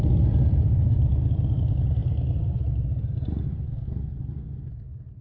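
V-twin motorcycle engines idling together with a low, pulsing rumble, fading away to nothing over the last two seconds.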